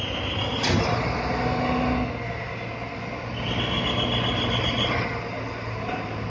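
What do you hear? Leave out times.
Diesel engines of state transport buses running steadily.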